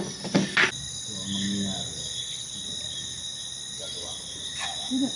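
Steady chorus of night insects, crickets chirring at several high pitches, with faint voices underneath and one sharp click about half a second in.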